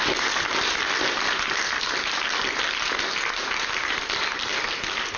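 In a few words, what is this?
audience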